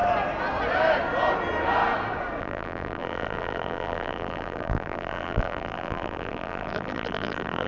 Sant Francesc, Valencia, Valencia, España - 1 de mayo
1 de mayo